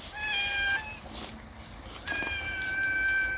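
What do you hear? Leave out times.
Stray cats meowing at feeding time: four drawn-out meows.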